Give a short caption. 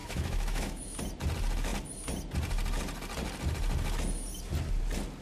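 Rapid mechanical clattering and knocking from automated seatbelt and airbag assembly machinery, cut together over a steady low thumping beat. A few short high-pitched tones and sudden brief drop-outs mark the edits.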